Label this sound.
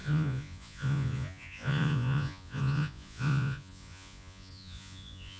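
dog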